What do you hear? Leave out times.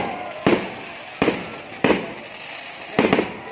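Aerial fireworks shells bursting.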